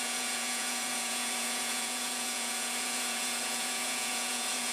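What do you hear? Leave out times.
Phlatprinter CNC mill's spindle cutting a fibreglass sheet, running as a steady whine made of several even tones over a hiss of cutting noise, without a break.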